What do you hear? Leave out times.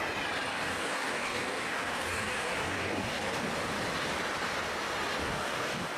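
Freight train of double-deck car-carrier wagons rolling past close by.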